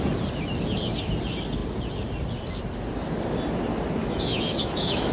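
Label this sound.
bird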